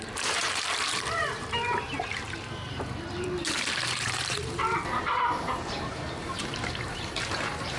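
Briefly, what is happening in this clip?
Chickens clucking now and then.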